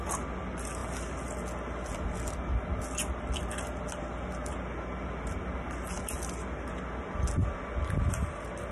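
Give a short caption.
A person biting and crunching ice close to the microphone, with irregular sharp crunches and chewing between them.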